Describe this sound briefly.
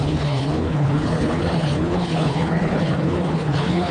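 1300cc stock car engine heard from onboard at full race pace.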